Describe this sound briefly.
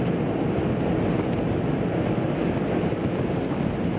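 Storm-force wind blasting across a ship's open deck and buffeting the microphone, over the rushing of heavy seas: a steady, dense roar.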